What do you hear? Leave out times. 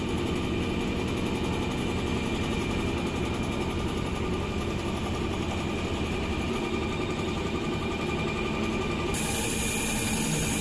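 Richpeace heating-wire sewing machine running with a steady mechanical hum and a faint high whine.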